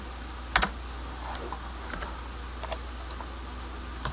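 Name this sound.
computer keyboard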